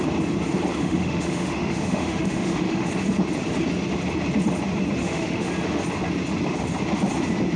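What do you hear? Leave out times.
Passenger train rolling along the track, heard from the rear of the last coach: a steady rumble of wheels on rails with the rattle of the moving coach.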